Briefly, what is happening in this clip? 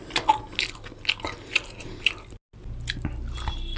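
Close-miked eating sounds of chicken curry and rice eaten by hand: chewing and lip smacking, with many short wet clicks throughout.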